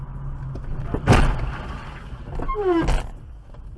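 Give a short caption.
Car crash recorded by a dashcam inside the car: a steady engine hum.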